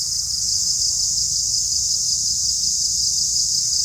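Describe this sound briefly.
Steady, high-pitched drone of an insect chorus, with stretches of fast, even pulsing over it at times, and a low rumble underneath.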